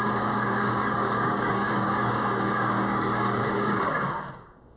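Pampered Chef Deluxe Cooking Blender running at full speed, blending ice with strawberry margarita mix into a frozen drink, then spinning down and stopping about four seconds in.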